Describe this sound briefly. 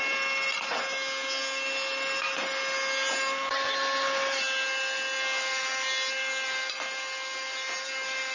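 Industrial thickness planer running with a steady whine while its cutterhead planes boards fed through it, a rough, continuous shaving noise over the motor tone, broken briefly a few times.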